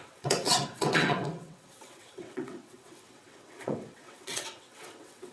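Small one-handed bar clamps being handled and set on a glued wooden frame corner: a clatter of plastic and wood knocks about half a second in, then a few scattered sharp clicks as the clamps are put on.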